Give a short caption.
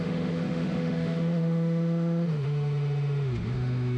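2007 Suzuki GSX-R 750's inline-four engine running through a Yoshimura R55 slip-on exhaust, heard close at the muffler.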